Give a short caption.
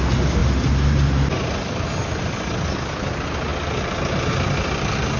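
Road traffic.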